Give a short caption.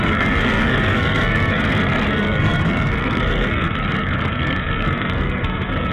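Honda CBR1000RR's inline-four engine running steadily at highway cruising speed, about 134 km/h, mixed with loud wind rush over the bike.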